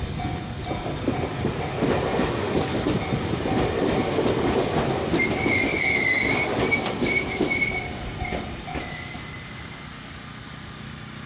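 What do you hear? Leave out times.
Japanese level-crossing alarm ringing in a steady repeating pulse while a Fukushima Kotsu electric train passes.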